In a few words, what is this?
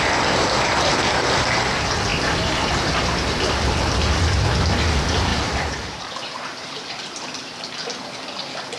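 water trickle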